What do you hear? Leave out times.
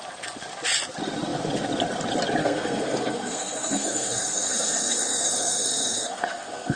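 Scuba regulator breathing heard underwater.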